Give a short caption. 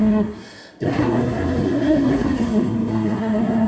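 A man vocally imitating a car engine into a microphone.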